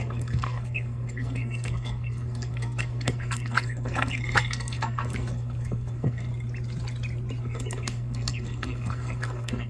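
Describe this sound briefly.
Ducklings drinking and dabbling at a plastic waterer, with small splashes, drips and bill clicks in the water.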